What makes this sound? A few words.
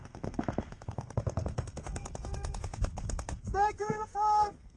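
paintball marker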